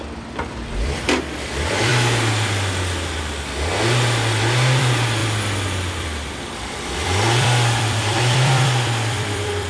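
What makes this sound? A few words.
car engine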